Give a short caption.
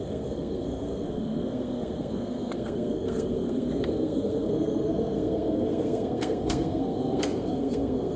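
Steady low rush of desert wind over a constant high trill of crickets.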